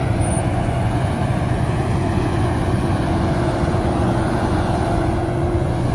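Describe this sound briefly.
Volvo wheel loader's snowblower attachment running hard, a loud steady noise of engine and blower as it throws snow into a dump truck.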